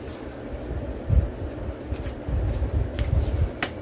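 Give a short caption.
A deck of Moonology oracle cards being shuffled by hand.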